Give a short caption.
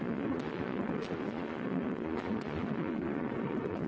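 A dense fireworks barrage: rapid bangs and crackles, too many to count, over a continuous low rumble, keeping up with no let-up.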